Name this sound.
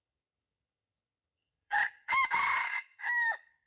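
rooster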